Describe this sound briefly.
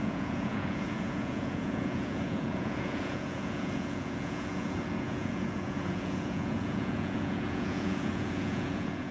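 Combine harvester working in wheat: a steady drone of engine and threshing machinery with a constant hum.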